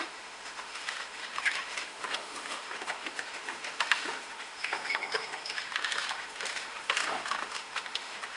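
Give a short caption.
Several dogs eating from their food bowls: irregular crunching and chewing throughout, with small clinks and knocks of the bowls.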